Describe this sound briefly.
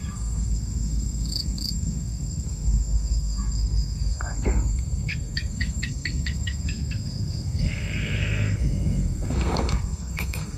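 Crickets and other night insects calling in steady high tones.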